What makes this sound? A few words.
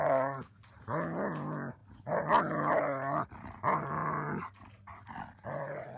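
dog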